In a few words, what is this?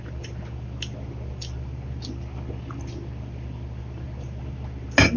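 cutlery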